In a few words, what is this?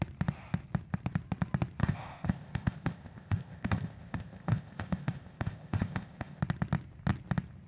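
fireworks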